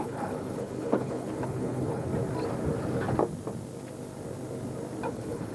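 Steady drone of a fishing boat's engine and deck machinery, with a few sharp knocks and clicks scattered through it.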